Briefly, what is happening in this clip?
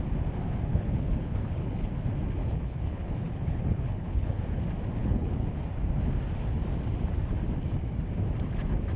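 Steady wind rumble on an action camera's microphone from riding a road bicycle, mixed with the hiss of tyres on wet asphalt.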